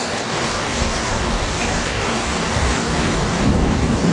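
Very heavy rain pouring down in a steady, dense hiss.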